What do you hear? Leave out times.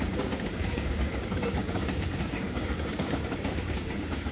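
A freight train's cars rolling past close by: tank cars, lumber flatcars and covered hoppers, their steel wheels rumbling and clicking steadily over the rail joints.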